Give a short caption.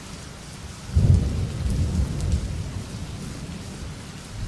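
Steady rain with two rolls of thunder.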